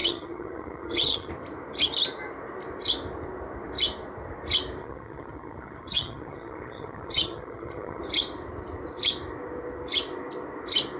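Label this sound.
bird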